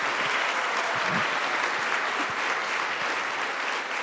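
Audience applauding: many people clapping together, held steady for a few seconds.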